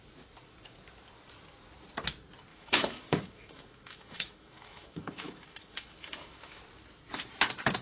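Spray mop worked over a hardwood floor and along the stair post, baseboards and furniture, giving scattered light clicks and knocks; the loudest come about three seconds in and again about eight seconds in.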